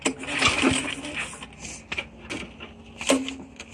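Handling noise at the lawn mower's engine, which is not running: a series of sharp clicks and knocks with brief squeaks.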